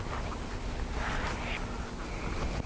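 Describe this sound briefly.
Wind buffeting the microphone, with a few sharp knocks and scrapes scattered through it as a beehive is opened and its parts handled.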